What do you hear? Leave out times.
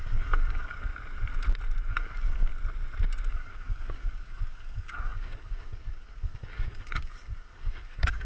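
Mountain bike riding fast along a dirt forest singletrack, with wind buffeting the microphone as a steady rumble. Scattered sharp clicks and rattles come from the bike over the rough trail.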